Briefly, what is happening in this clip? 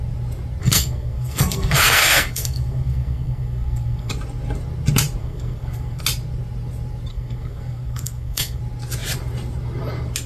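Craft knife blade cutting through two layers of paper: faint, irregular ticks and clicks as the blade pierces and lifts.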